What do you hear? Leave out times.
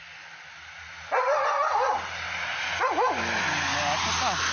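A dog barking behind a garden fence.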